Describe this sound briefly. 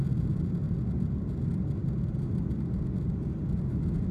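Steady low rumble inside the cabin of an Airbus A330-300 taxiing, with the engines at taxi power; the level holds even and does not build as it would on the takeoff roll.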